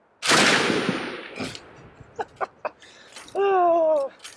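Soviet DS39 heavy machine gun firing: one loud report about half a second in that rings away over about a second, followed by a few sharp clicks. A man's short wordless vocal sound, falling in pitch, comes near the end.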